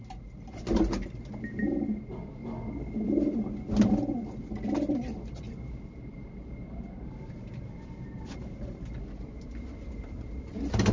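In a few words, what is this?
pigeon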